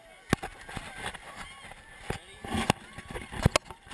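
Sharp knocks and rubbing from a hand-held action camera being handled, several times, over distant crowd voices.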